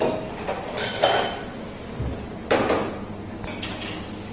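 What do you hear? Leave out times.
Kitchenware clattering: a handful of sharp knocks and clinks, some with a short metallic ring.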